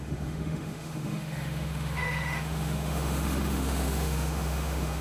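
Vehicle engine running under load, growing louder through the middle, with a short horn toot a little over two seconds in.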